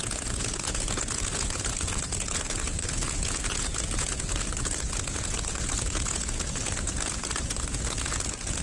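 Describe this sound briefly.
Steady rain falling, a dense and even hiss of countless small drop ticks.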